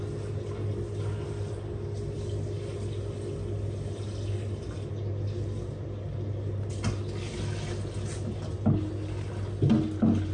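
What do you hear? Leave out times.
Kitchen tap running water into a plastic air fryer drawer held in a stainless steel sink, a steady splashing rush.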